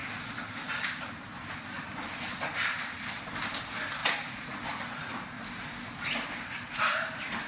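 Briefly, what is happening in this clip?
Irregular slaps and knocks of forearms and hands meeting as two Wing Chun practitioners trade strikes and blocks at close range, a few sharper contacts standing out. Under them runs a steady background hiss.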